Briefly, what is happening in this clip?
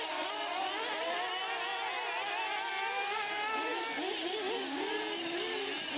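Several 1/8-scale nitro RC trucks and a buggy running laps together, their small two-stroke glow engines revving up and down so that the overlapping engine pitches rise and fall constantly.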